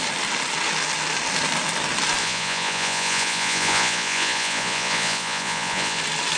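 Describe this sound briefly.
Smoked salmon, green onion and cream cheese sizzling in a nonstick frying pan while being stirred with a silicone spatula.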